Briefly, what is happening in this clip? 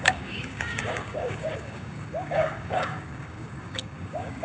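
Dogs yipping and whimpering: short, high, pitched cries again and again, with a couple of sharp clicks.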